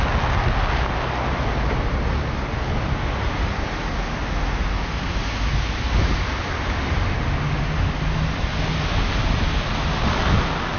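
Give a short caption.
Heavy freezing rain falling, a steady hiss over a deep continuous rumble of wind on the microphone.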